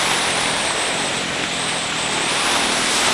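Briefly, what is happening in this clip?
Yamaha YZ450F's single-cylinder four-stroke engine being ridden hard, its pitch rising and falling again and again as the throttle opens and closes.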